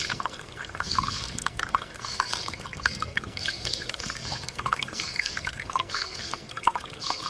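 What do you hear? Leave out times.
Water welling up through a hole in a rusty metal plate and spilling over it, bubbling and trickling.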